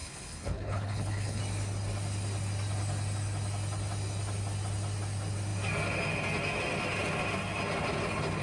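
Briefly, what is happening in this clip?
A single knock.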